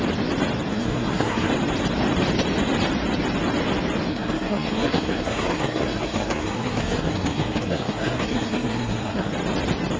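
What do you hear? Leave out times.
Freight train cars rolling past at close range: a steady, loud rumble of steel wheels on the rails.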